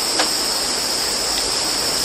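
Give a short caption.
Steady, high-pitched chirring of insects such as crickets, with a couple of faint ticks.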